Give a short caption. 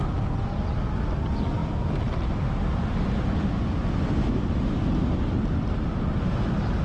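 Wind buffeting the microphone on a moving high-power electric bike, with the electric motor's faint whine gliding up and down in pitch a few times as the speed changes.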